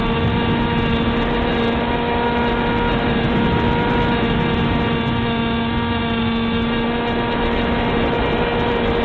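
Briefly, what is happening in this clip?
Motor and propeller of a Beta 1400 radio-controlled model plane running steadily in flight, a constant droning tone with rushing air noise, picked up by a camera mounted on the plane.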